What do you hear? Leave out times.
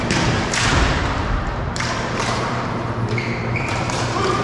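Floor hockey (hockey cosom) play: sticks knocking and clacking and scattered thuds of play, over a steady hubbub of the game.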